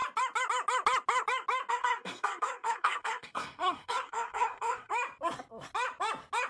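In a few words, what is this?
dog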